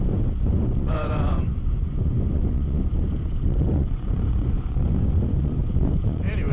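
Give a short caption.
Heavy, steady wind buffeting on the microphone of a Yamaha WR450F dirt bike ridden at road speed, very loud and close to clipping, with the bike's single-cylinder engine running underneath.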